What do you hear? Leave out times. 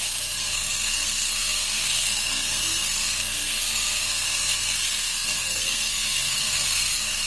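Sheep-shearing handpiece on an overhead-drive shearing machine running steadily while it cuts through the fleece: a faint, even whirring hiss over a low motor hum.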